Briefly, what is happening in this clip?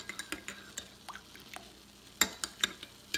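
Metal spoon stirring coffee in a ceramic mug, clinking against the sides in irregular runs.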